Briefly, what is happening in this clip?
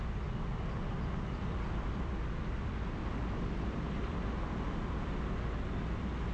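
A car driving along a narrow paved road: a steady low rumble of engine and tyre noise.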